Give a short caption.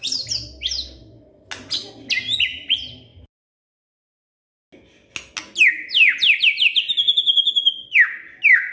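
White-rumped shama singing: loud bursts of rich, varied whistled phrases with sweeping notes and rapid trills, with short pauses between phrases.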